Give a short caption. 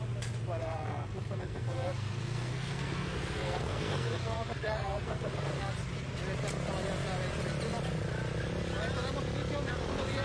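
Off-road motorcycle and side-by-side UTV engines running at idle in a group, a steady low hum, with people talking over it.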